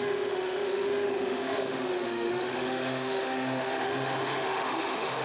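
Pivotal electric VTOL aircraft's propellers whirring in a steady, many-toned hum as it comes down for a vertical landing, the pitch wavering slightly about one and a half to two and a half seconds in.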